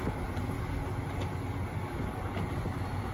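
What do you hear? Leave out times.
Steady road noise of a car travelling at freeway speed: tyre and engine noise with a strong low hum throughout.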